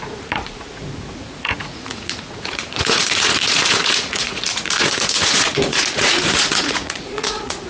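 Clear plastic bag crinkling as it is handled and turned over in the hands: a few light ticks at first, then dense crinkling for about four seconds from a little under three seconds in.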